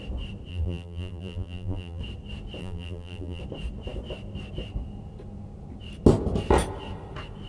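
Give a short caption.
Hands handling electrical wires and a plastic junction box: rubbing and light knocks.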